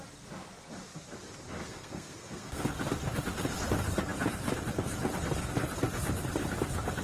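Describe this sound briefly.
Steam-hauled passenger train running, heard from inside a carriage: a moderate rumble of the moving coach.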